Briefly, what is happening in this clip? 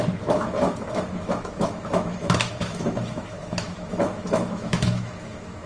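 Kitchen knife cutting peppers by hand into a plastic container.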